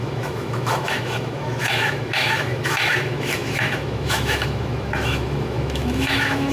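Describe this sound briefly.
Kitchen knife cutting a bell pepper on a wooden chopping board: about ten sharp knocks of the blade against the board, coming at uneven intervals.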